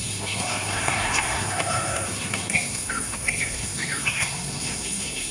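A 12-day-old puppy suckling goat's milk from a feeding bottle: faint, scattered small clicks from its mouth on the nipple, with faint chirping in the background.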